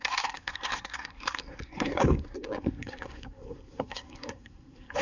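Handling noises in a kayak: scattered clicks and rattles, with one dull thump on the hull a little over two seconds in.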